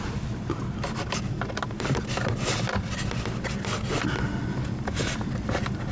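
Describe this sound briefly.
Irregular small clicks, taps and scrapes of hands and a screwdriver working on a plastic car instrument cluster and its dashboard housing, as its Torx screw is undone and the cluster is worked loose.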